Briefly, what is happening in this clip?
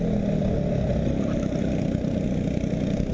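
Racing kart engine at race speed.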